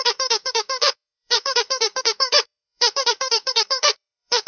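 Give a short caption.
A dog's squeaky toy squeezed over and over.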